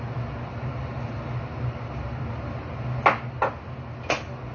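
Dishes and a metal bowl knocking and clinking at a kitchen sink, three sharp clinks in the second half, over the steady low hum of a kitchen extractor fan.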